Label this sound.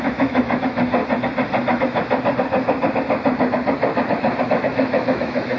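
steam locomotive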